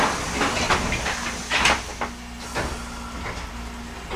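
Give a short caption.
Hankai Mo 161 tram with nose-suspended drive moving off.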